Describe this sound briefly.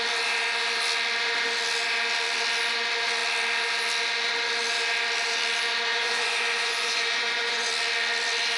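Multi-spindle wood copy lathe running steadily while shaping several wooden handle blanks at once: a steady machine whine made of several tones over a hiss of cutting.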